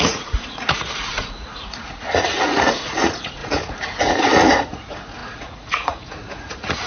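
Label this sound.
slurping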